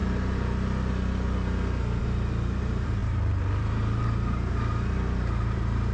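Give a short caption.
ATV engine running steadily as the quad is ridden along a rough forest track.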